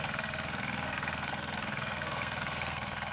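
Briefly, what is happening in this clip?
Yağmur YET-510 walk-behind rotary tiller's engine running steadily as the machine tills garden soil.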